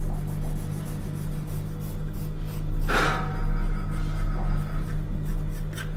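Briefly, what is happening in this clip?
Pencil scratching faintly on pattern paper as a line is drawn.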